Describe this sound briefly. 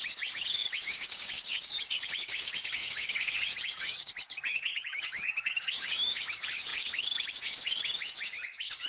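Bird-luring recording.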